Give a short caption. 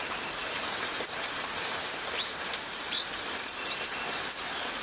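Orange-headed thrush singing: scattered high chirps.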